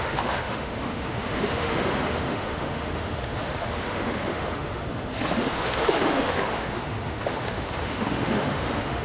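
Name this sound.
lake waves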